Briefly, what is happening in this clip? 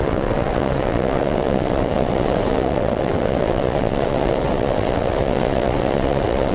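Steady, loud rush of wind over the microphone of a camera mounted on a hang glider's wing in flight.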